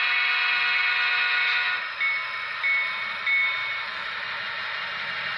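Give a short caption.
Diesel air-horn sound played through the small speaker of a Tsunami DCC sound decoder in an HO scale model diesel locomotive.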